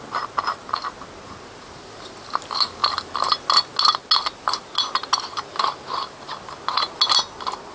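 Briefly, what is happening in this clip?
Metal crunching and clicking as the float bowl of a British Seagull outboard's carburettor is twisted and worked off by hand.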